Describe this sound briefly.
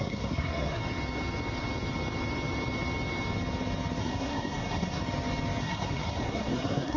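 Helicopter in flight heard from inside its cabin: a steady engine whine over the fast, even beat of the rotor.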